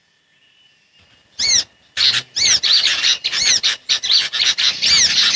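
Bird calls played from a lure recording for birdlime trapping: a rapid, continuous run of high chirps, each a quick rising-and-falling note. The calls start about one and a half seconds in, after near silence.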